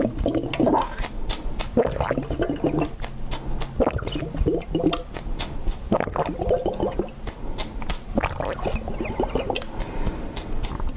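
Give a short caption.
Close-miked drinking from a plastic cup: repeated gulps and swallows with liquid sloshing, and small sharp mouth clicks between them.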